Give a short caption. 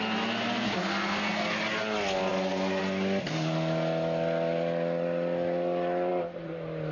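Hill-climb racing car engines at full throttle, the pitch climbing and dropping back at each gear change several times as cars accelerate up the course.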